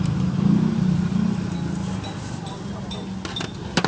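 Low steady rumble of street traffic and motor engines, easing off after about two seconds. A few sharp metallic clinks, the loudest pair near the end, from utensils or a lid against the stall's aluminium pots.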